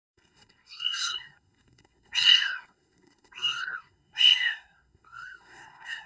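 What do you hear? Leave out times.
Recorded newborn kitten mews.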